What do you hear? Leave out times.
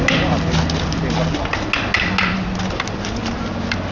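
Arnis practice sticks clacking in sharp strikes.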